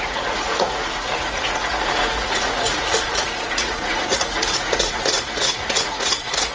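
Breaded chicken deep-frying in hot oil, a steady bubbling sizzle. From about two seconds in, metal tongs click and scrape against the fryer's wire basket, several clicks a second, as the pieces are pressed and turned.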